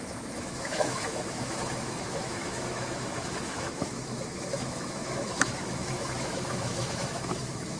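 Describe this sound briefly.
Steady rush of flowing river water.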